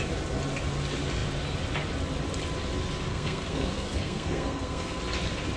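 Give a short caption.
Coal rail loadout filling a hopper car: a steady rumble and rush of coal pouring from the overhead chute, with loadout machinery humming.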